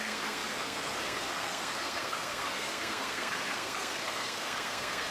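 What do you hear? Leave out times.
Steady rain falling, an even hiss, with scattered short high-pitched ticks over it.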